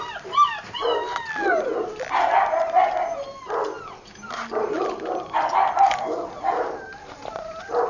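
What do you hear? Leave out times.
Six-week-old Old Tyme Bulldog puppies yelping and barking, many short high cries that slide up and down in pitch.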